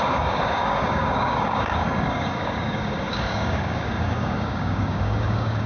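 Razor E200 electric scooter's chain-drive motor whining as it rides past and away, fading, while running over-volted on a 7S lithium battery pack. A single sharp click about two seconds in.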